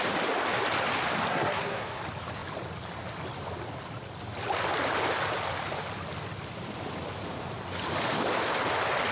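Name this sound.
ocean waves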